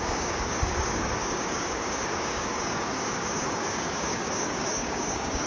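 Crickets chirring in a steady, continuous high-pitched chorus.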